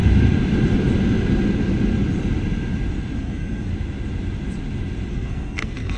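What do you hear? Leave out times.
Boeing 737-800 on its landing roll, heard from inside the cabin.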